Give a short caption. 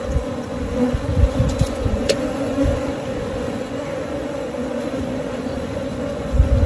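Honeybees buzzing around the hive, a steady hum.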